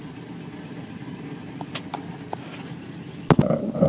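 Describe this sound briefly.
Insects droning steadily at a high pitch over a low rumble.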